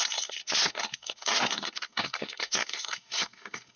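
A trading-card pack's foil wrapper being torn open and crinkled by hand: a run of crackling rustles, loudest in two bursts about a second apart.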